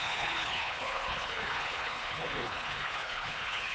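Large arena audience applauding and cheering, with voices shouting through a steady wash of clapping.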